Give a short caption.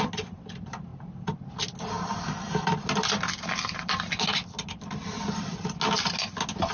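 Knife blade drawn along a steel L-square, scraping through a thin black sheet on a cutting mat, with irregular clicks and clinks as the metal square and the cut pieces are set down and moved.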